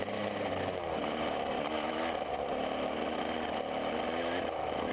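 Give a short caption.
125 cc two-stroke motocross bike engine running close up, its revs rising and falling again and again.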